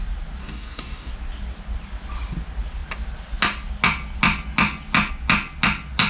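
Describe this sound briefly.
A wooden baton knocking repeatedly on the spine of a Ruike Jager F118-G fixed-blade knife, driving it down through a branch to split it lengthwise.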